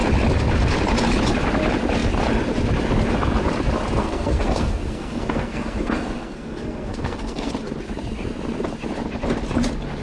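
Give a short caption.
Mountain bike rolling down a rough dirt trail: tyre rumble over the ground and the bike's parts rattling with many sharp clicks, with wind noise on the microphone.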